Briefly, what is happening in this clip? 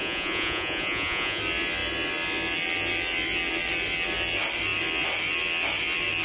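Electric hair clippers running steadily while cutting hair at the back and side of the head.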